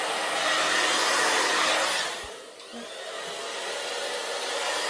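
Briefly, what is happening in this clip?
Hair dryer blowing loudly on wet acrylic paint, a steady rush of air with a faint motor whine, used to blow a poured ring of paint out into a bloom.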